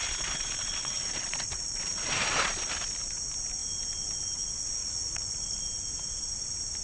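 Steady high-pitched chorus of insects in the riverside vegetation, with a brief swishing rustle about two seconds in.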